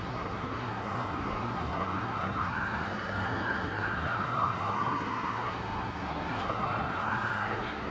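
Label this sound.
siren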